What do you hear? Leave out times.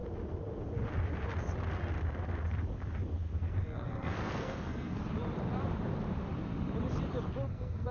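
Wind buffeting an action camera's microphone during a tandem paraglider flight: a steady, loud low rumble of rushing air, with brief voice sounds now and then.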